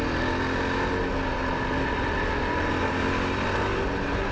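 Yezdi Adventure motorcycle's single-cylinder engine running steadily under way, at a fairly constant pitch, with a heavy low rumble of wind on the microphone.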